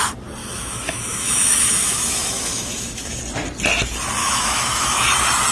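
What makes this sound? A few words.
snake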